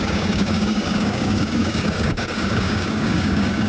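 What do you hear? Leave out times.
Onboard sound of an electric RC speed-run car at about 180 mph: a high motor whine with a wavering pitch, a sharp click.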